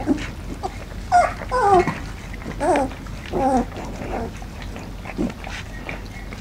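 Young puppies eating from a pan of soft food, with about four short, high whines or yelps between roughly one and four seconds in, over faint wet smacking and lapping.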